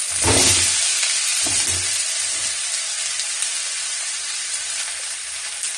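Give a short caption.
Onion and potato masala sizzling as it fries in a metal kadai, with a wooden spatula scraping and knocking against the pan as it is stirred.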